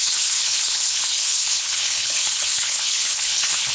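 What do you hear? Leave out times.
Floured calamari rings deep-frying in hot oil: a steady sizzle with scattered crackles.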